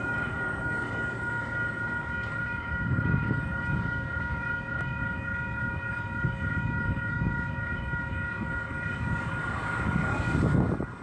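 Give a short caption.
Railway level-crossing warning bells ringing continuously as a train approaches, over gusty wind buffeting the microphone.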